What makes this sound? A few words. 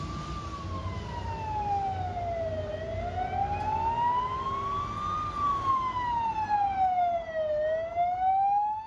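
police siren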